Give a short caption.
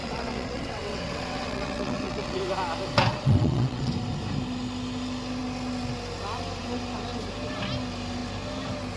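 JCB 3DX backhoe loader's diesel engine running steadily under load while the backhoe digs, with a few sharp knocks from the bucket striking soil and stones.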